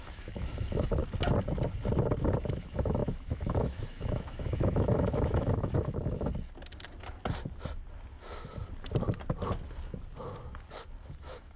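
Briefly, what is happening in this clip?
Wind buffeting the microphone of a camera on a Yeti SB150 mountain bike descending dirt singletrack, over a rumble of tyres on dirt and a run of rattling clicks and knocks from the bike over bumps.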